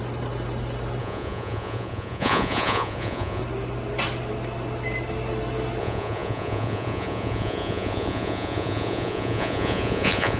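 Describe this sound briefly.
Office colour printer running with a steady hum.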